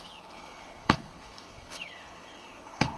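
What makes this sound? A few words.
slap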